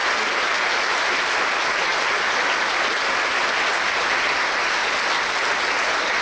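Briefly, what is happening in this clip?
A large auditorium audience clapping.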